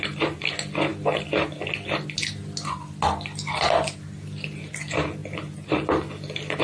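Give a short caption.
Close-miked mouth sounds of chunks of white chalk being bitten and chewed.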